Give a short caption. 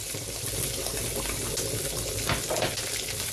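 Sea bream fillets frying in butter in a pan.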